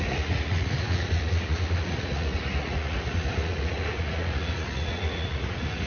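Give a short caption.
Railroad tank cars of a loaded oil train rolling steadily past: a continuous low rumble of steel wheels on rail, with faint wheel squeals now and then.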